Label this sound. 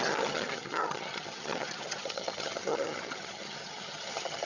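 electric dirt bike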